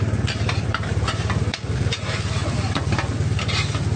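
Metal spatulas chopping and scraping through fried rice on a flat steel griddle, sharp clanks and scrapes several times a second over a steady low hum.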